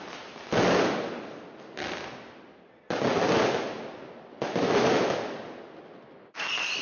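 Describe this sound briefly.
Fireworks going off in a street.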